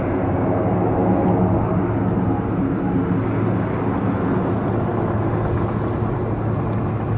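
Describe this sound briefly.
Twin Pratt & Whitney PT6A turboprops of a Beech B200 Super King Air running at taxi power.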